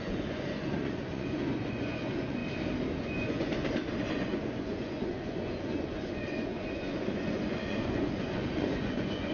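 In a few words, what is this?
freight train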